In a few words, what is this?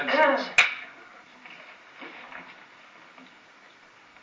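voice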